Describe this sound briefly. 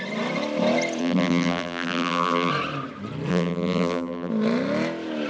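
C7 Corvette's V8 revving up and down over and over during donuts.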